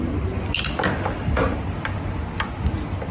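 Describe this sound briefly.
Steel screwdriver clicking and ticking against a screw and the metal cover of an industrial overlock sewing machine as the screw is driven in.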